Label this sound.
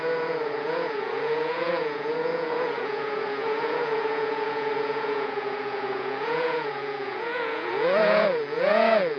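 quadcopter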